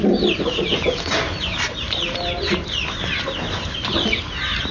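Chickens: many short, high, falling peeps from chicks, several a second without a break, with lower hen clucks here and there.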